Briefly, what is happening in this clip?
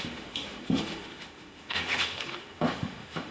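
Tarot cards being handled and drawn from the deck: an irregular series of sharp taps and card flicks.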